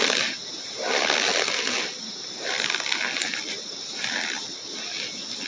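Cornstarch powder and chunks crushed and squeezed by hand close to a microphone: a series of crushing presses about a second each, later ones shorter and fainter, with a single sharp click near the end.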